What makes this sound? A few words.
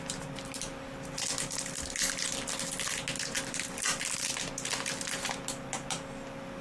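candy wrapper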